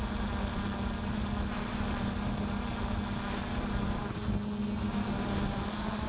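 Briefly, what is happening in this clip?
DJI F450 Flamewheel quadcopter's electric motors and propellers running in flight on 3S batteries, heard from the camera on board: a loud steady buzz with several higher tones that waver as the motors change speed.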